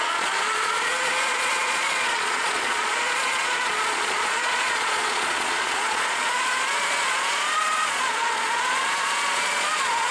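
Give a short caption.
Wild Badger Power 40-volt battery electric chainsaw running under load, cutting through a log of about 12 to 14 inches. Its motor whine wavers in pitch as the chain works in the wood.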